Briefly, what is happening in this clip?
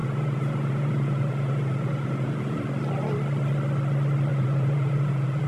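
Busy city street traffic: cars driving past over a steady low hum.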